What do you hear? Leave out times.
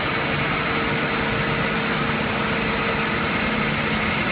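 HDPE raffia tape stretching plant running: a loud, steady machinery drone with a constant high-pitched whine and a lower hum, and a few faint ticks.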